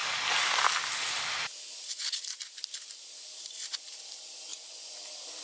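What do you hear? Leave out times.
Hands digging and scraping in loose soil and wood-chip mulch.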